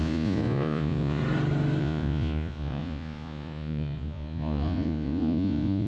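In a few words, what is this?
car engine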